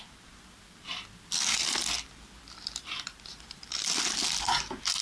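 Plastic packaging crinkling and rustling as it is handled, in two bursts: one about one and a half seconds in, and a longer one around four seconds in.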